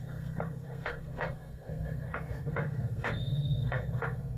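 Chalk writing on a chalkboard: about eight short tapping and scraping strokes as letters are formed, with a brief high-pitched chalk squeak about three seconds in.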